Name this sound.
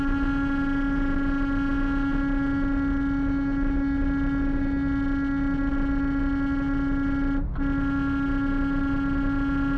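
truck horn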